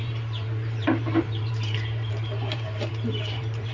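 Silicone spatula stirring and scraping crumbly maida roasting in ghee in a metal kadhai, with a sharp knock about a second in, over a steady low hum.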